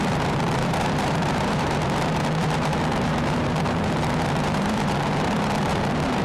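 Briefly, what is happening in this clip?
Steady wind and road noise from a Triumph Trophy 1215 touring motorcycle cruising at about 70 mph, heard through its dash cam's microphone, with the engine's low hum beneath the rushing.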